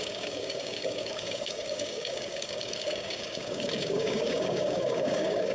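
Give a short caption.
Scuba diver's regulator breathing underwater.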